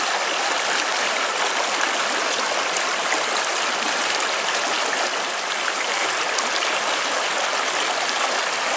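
A shallow creek running over rocks: a steady, even rush of water.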